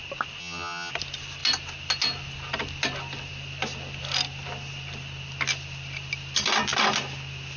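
Ratchet wrench clicking as it turns out a small-engine spark plug, with scattered metallic clicks and taps and a quick run of clicks near the end, over a steady low hum.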